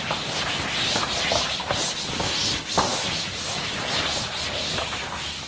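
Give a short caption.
A cloth duster rubbed in repeated strokes over a chalkboard, a hiss that swells and fades with each wipe.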